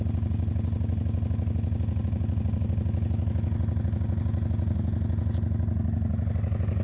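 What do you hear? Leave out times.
A brand-new WPB Beast 190 pit bike's 190cc single-cylinder four-stroke engine running steadily on its first start.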